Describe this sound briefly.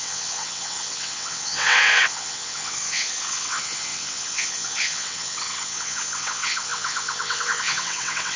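Rainforest ambience: assorted birds calling and chirping over a steady high insect chorus.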